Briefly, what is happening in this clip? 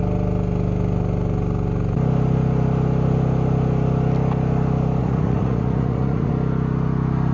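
Engine of a truck-mounted high-pressure washing rig running steadily while the jet wand sprays water at full pressure.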